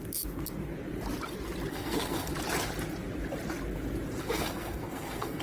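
Large hooked carp swirling and splashing faintly at the surface close to the bank, a few short sloshes scattered over a low steady rumble.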